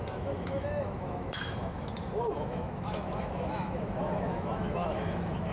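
A metal baseball bat hitting a pitched ball: one sharp ping about one and a half seconds in, over murmuring spectators' voices.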